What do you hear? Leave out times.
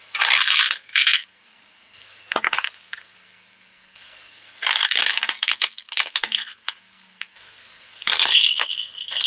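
A car tyre crushing brittle objects, ceramic mugs and a plate among them: about five separate bursts of cracking, crunching and clinking breakage with short quiet gaps between, some with a ringing clink of shards.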